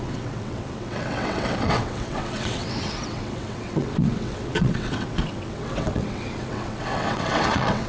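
Hand chisel paring wood out of a recess in a softwood board: soft scrapes of the edge through the grain and short light knocks of the steel against the wood, several in quick succession in the middle and a louder scrape and knock near the end.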